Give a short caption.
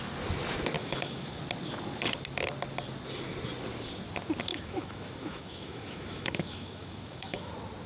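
A horse grazing on pasture.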